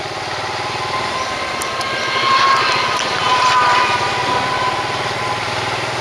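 A vehicle running along a road, heard from on board: a steady motor hum and road noise, with a higher whine that swells about one and a half to three and a half seconds in and then settles.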